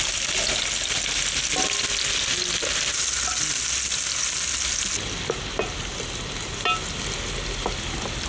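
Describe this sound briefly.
Sliced onions sizzling in hot oil in a metal pan as they are stirred with a wooden spoon.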